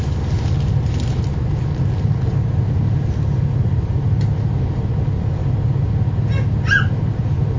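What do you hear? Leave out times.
Inside a 2011 NABI 40-SFW transit bus, its Cummins ISL9 diesel and drivetrain give a steady low rumble.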